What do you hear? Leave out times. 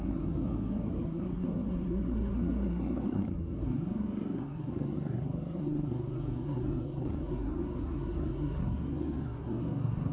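Suzuki V-Strom 650's V-twin engine running under way.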